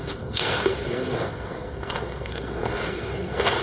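A single sharp click about half a second in, from the release lever of a hot-swap drive caddy on a rackmount server case, followed by faint handling noise.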